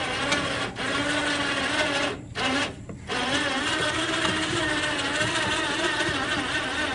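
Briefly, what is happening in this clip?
Small 12-volt electric winch whining under heavy load as it drags a steel hog trap holding two grown hogs up into a trailer, its pitch wavering with the strain.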